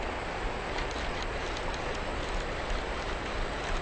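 Baitcasting reel being cranked to bring in line, a steady whirring noise with faint ticks.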